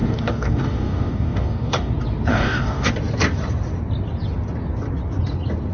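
Scattered sharp plastic clicks from a Land Rover LR3's fender flare and its old panel clips being squeezed and worked by hand from behind, over a steady low rumble.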